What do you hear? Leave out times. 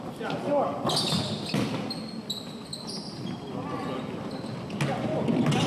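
Basketball game on a hardwood court: the ball bouncing, sneakers squeaking on the floor, and players' indistinct calls and shouts.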